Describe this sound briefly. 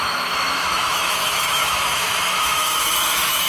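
Märklin HO scale model trains running on three-rail track: a steady whir of small electric motors and wheels rolling on the rails.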